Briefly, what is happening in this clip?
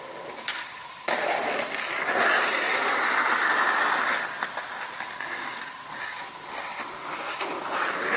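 Skateboard wheels rolling on concrete, with sharp clacks of the board striking the ground.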